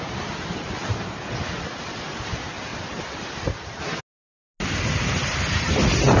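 Strong whirlwind wind blowing in a steady rush, broken by a moment of dead silence about four seconds in, then back louder with wind buffeting the microphone.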